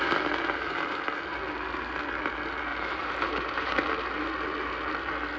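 AM radio static from a Sangean weather-alert radio tuned to 1140 kHz: a steady hiss with scattered crackles.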